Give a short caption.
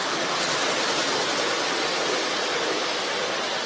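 Gauge one live-steam model train, an NSWGR C32 class locomotive with its coaches, running past close by: a rushing noise from the locomotive and from the wheels rolling on the track. It swells as the train nears.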